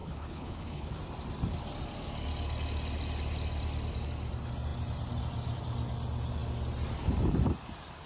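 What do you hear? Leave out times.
Carrier Comfort central air conditioner condenser running: a steady low hum from the compressor and fan.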